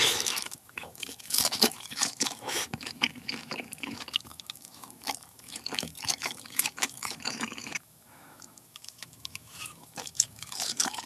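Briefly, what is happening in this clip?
A man biting and chewing rice cakes and sausages off a sotteok-sotteok skewer topped with ketchup: continuous wet chewing and mouth clicks, with a couple of quieter pauses.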